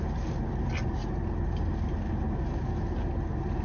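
Steady low rumble of a stationary car heard from inside its cabin, with a faint click a little over half a second in.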